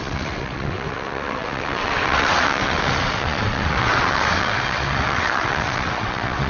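Articulated tram running along street rails, a steady rumble with wheel-on-rail noise that swells from about one and a half seconds in as the tram draws near.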